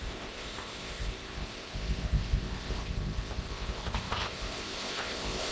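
Wind buffeting the microphone: a steady, loud rushing rumble with no clear pitch.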